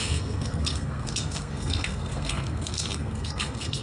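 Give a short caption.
Close-miked chewing of instant ramen noodles.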